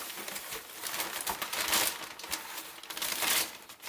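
Crumpled newspaper packing rustling and crinkling irregularly as hands dig through it inside a cardboard box.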